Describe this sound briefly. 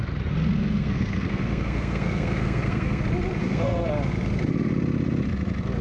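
Sport motorcycle engines running at idle, a steady low drone throughout.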